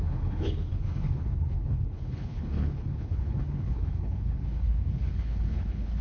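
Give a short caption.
Steady low rumble of engine and road noise inside a moving car's cabin, with a few short sharper sounds from the traffic along the way.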